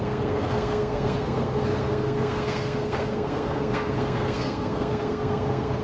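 Tea factory machinery running steadily, a dense mechanical noise with a low hum and a constant mid-pitched whine, while fresh tea leaves are dumped from sacks into the feed hopper, giving a few short rustles.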